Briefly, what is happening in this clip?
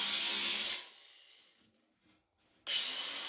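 Cordless angle grinder cutting through black steel stove pipe.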